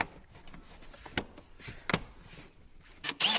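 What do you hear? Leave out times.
Plastic interior trim of a Mitsubishi 3000GT being wiped and fitted into the door sill by hand: scattered light clicks and knocks, with a few sharper strikes later on.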